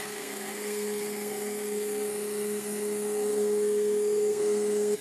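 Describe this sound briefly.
Waterjet cutter cutting metal plate: the high-pressure jet hisses steadily over a steady pump tone.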